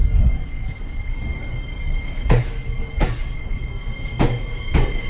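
E231-series electric train rolling slowly, with a steady high whine over a low rumble. Four sharp clicks, in two pairs about a second apart, come in the second half as wheels pass over rail joints.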